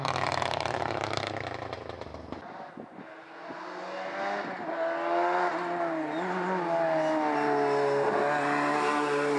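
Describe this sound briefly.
Ford Sierra Cosworth rally car's turbocharged four-cylinder engine at full throttle on a stage.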